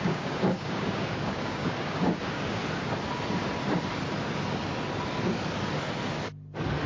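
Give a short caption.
Steam train running.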